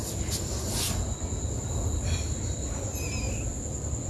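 Steady high insect drone, typical of crickets, over a low rumble. A kitten gives two faint, high mews, about two and three seconds in.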